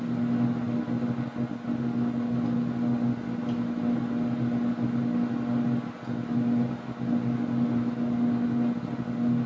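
Air fryer running as it preheats to 350: its fan and motor give a steady, even hum with a strong low tone.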